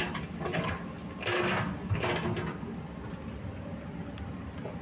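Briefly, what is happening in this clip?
Komatsu hydraulic excavator at work, its diesel engine running steadily.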